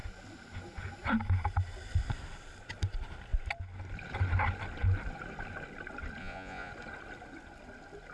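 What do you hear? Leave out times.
Scuba regulator breathing heard underwater.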